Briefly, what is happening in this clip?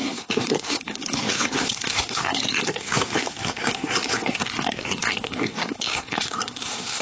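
Close-up crunching and chewing of a crisp breaded pork cutlet roll filled with cheese, bitten and eaten by hand.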